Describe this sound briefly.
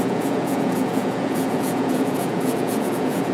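Paintbrush bristles stroking oil paint across a linen panel.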